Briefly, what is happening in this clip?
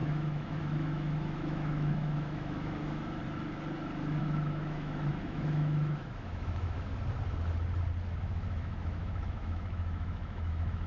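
Motorboat engine running steadily.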